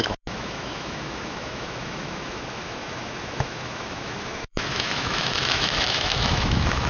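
Wind noise on a camcorder microphone, a steady rushing hiss broken twice by brief silences at edits. It is brighter in the last few seconds, when the camera is on a moving bicycle.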